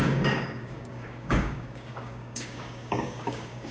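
A few short knocks and clicks, the first two the loudest, over a steady low hum.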